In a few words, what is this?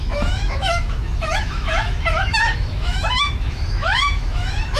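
magpie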